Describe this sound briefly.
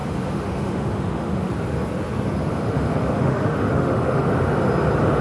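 Airport ambience.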